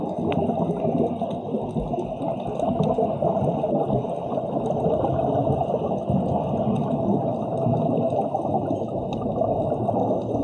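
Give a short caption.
Muffled underwater sound on a scuba dive: a steady, low wash of water noise with a faint high hiss above it.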